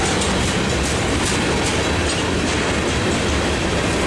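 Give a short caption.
CSX mixed freight train's boxcars and tank cars rolling past, with the steady clatter of wheels over the rail joints.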